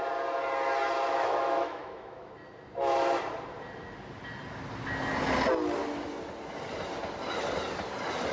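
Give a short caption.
Amtrak passenger train passing.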